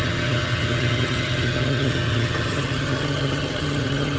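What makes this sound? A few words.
motorcycle engine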